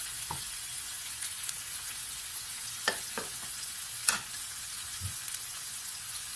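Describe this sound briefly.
Minced meat sizzling as it fries in a nonstick pan, a steady hiss.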